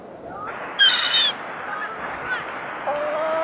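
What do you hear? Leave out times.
Gulls calling.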